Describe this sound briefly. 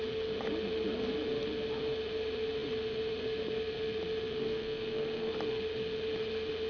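A steady hum at one unchanging pitch, with a few faint clicks.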